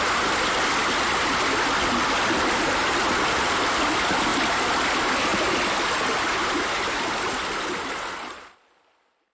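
Steady sound of running, splashing water, like a pool's water features, which fades out and stops near the end.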